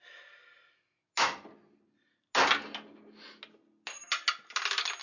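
A hammer drives a pickle fork (ball joint separator) between the spindle and the lower ball joint: several sharp steel-on-steel blows with a bright metallic ring, the last few coming quickly one after another. This is the ball joint being broken loose from the spindle.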